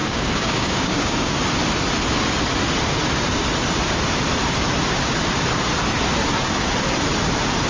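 Steady, even rush of a waterfall, unbroken throughout.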